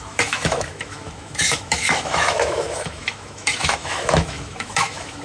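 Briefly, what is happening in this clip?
A spoon stirring food frying in a pot: a steady sizzle broken by irregular clinks and scrapes of the spoon against the pot.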